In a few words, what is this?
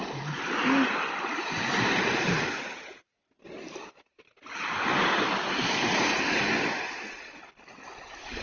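lake waves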